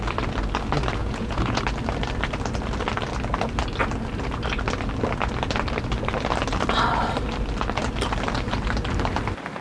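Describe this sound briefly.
Rain falling on a one-touch tent, a dense patter of drops striking the fabric.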